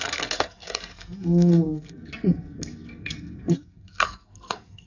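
Close-miked eating sounds: a crunchy bite at the start, a short hummed voice about one and a half seconds in, then a run of sharp clicks and clinks.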